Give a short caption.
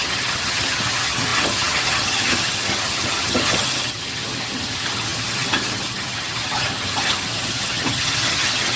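Winged beans sizzling as they are stir-fried in an aluminium wok, with a metal spatula scraping and knocking against the pan as they are turned. The vegetables are being sautéed until they are cooked.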